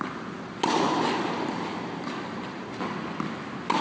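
Two tennis forehands, each a tennis ball struck by a racket with a sharp pop, about three seconds apart, echoing off the walls of an indoor court hall. A softer tap, the ball bouncing, comes just before each hit.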